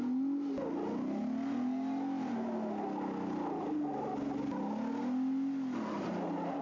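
Jeep Wrangler Unlimited Rubicon engine revving up and down under load while crawling up a rock ledge, its pitch rising and falling in several swells. A few sharp clicks and knocks sound among the revs, and the engine sound drops away suddenly near the end.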